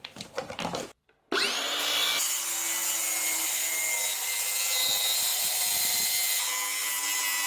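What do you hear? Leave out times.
A few clicks and knocks as a clamp is set on the plywood.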